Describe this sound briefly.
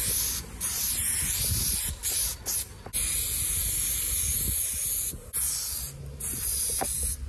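Aerosol spray-paint can hissing in long bursts broken by many short pauses, as the can is sprayed on and off.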